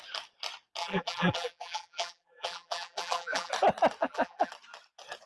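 Gel ball blasters firing: an irregular string of sharp pops, mixed with short shouts from the players.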